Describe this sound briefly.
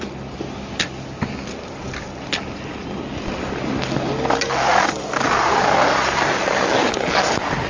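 Skis starting to slide on hard, very cold groomed snow.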